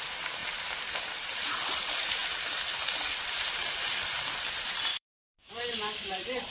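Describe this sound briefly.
Chunks of raw mutton, just added to hot spiced oil in a black karahi, sizzling steadily as they are stirred with a metal spoon.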